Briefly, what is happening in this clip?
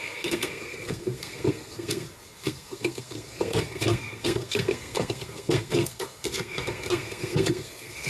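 A small blade cutting and scraping at the plastic ribs of 4-way battery holders: irregular sharp clicks and scrapes with short high squeaks, the plastic being trimmed to make space for nickel battery strapping.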